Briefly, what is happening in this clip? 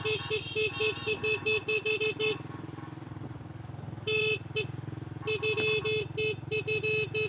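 A small motorcycle engine running steadily on the move.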